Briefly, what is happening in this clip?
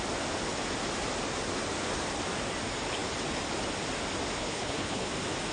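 Steady rush of water tumbling through the weir outflow.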